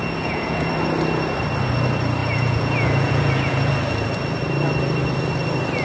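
Outdoor ambience: a steady, high-pitched insect drone, with a few short, falling chirps and a low hum that swells in the middle.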